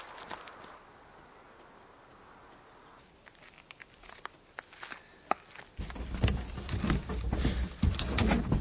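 Footsteps crunching on a gravel road shoulder, scattered at first and then coming closer. From about two-thirds of the way in, louder knocking and rumbling take over as the rider climbs back into the velomobile's shell.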